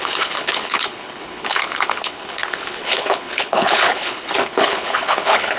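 Clear plastic kit bags crinkling and paper sheets rustling as they are handled, in scattered short crackles with a brief lull about a second in.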